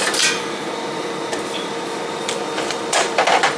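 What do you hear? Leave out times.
Hands handling UPS batteries and their wiring: scattered sharp clicks and knocks.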